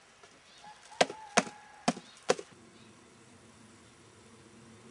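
Four sharp knocks in quick succession, a little under half a second apart. After them a steady low background noise continues.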